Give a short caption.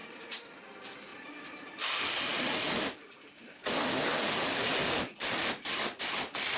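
Cordless drill-driver driving a screw into a wooden board.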